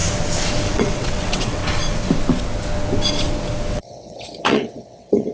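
Pancakes being set onto a ceramic plate: a few light clinks of a utensil against the plate over steady background noise. The background cuts off abruptly about three and a half seconds in, leaving a few soft thuds.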